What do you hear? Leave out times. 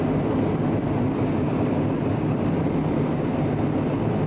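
Steady cabin noise of a jet airliner in flight, heard from a window seat: an even roar of engines and rushing air over a low hum.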